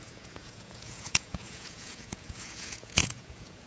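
A sticker seal being peeled slowly off a paper mail package by hand: faint paper rustling with a few sharp clicks, the loudest about three seconds in.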